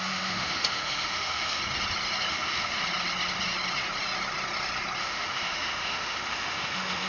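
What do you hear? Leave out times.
A vehicle engine running steadily.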